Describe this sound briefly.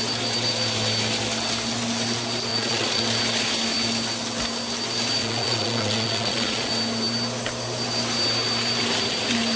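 Bissell Helix Turbo upright vacuum cleaner running steadily over carpet: a constant high whine over the motor hum, with a few sharp ticks as gritty debris is sucked up.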